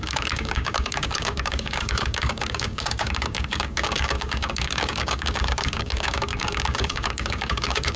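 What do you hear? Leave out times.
Continuous fast typing on a SteelSeries Apex Pro keyboard with linear OmniPoint analog switches: a dense stream of key presses.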